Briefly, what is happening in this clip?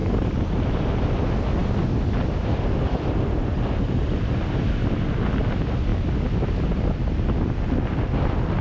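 Steady wind rumble and buffeting on the microphone of a camera mounted on a moving 4x4, with the wash of breaking surf alongside.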